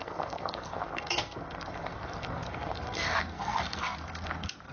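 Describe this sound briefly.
Chicken curry simmering in a pan with a steady bubbling.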